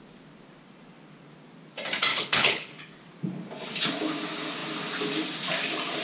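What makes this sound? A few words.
kitchen tap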